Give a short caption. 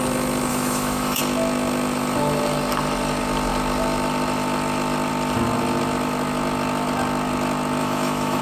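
Nescafé Dolce Gusto capsule machine's pump running steadily as it dispenses into a mug.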